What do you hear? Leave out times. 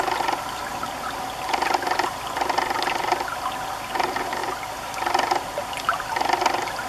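Shallow creek water trickling steadily.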